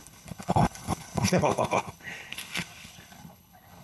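Brief human laughter about one and a half seconds in, standing out against faint outdoor background.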